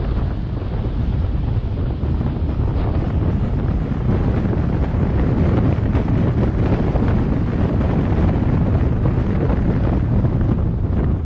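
Wind buffeting the microphone of a camera on a moving vehicle, mixed with road noise: a steady, low rumbling rush.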